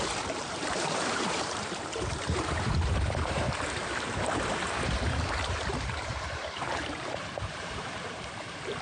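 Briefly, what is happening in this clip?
Muddy river flowing in a steady rush, with splashing as elephants wade through the water.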